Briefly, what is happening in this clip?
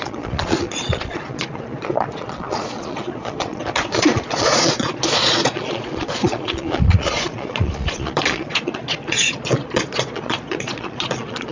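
Eating sounds at a table: forks clicking and scraping on plates while chow mein noodles are picked up and chewed, in a long run of irregular small clicks and taps.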